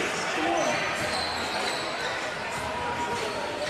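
Live basketball game sound in an indoor hall: a ball being dribbled on the hardwood court over a low, steady murmur of crowd and players' voices.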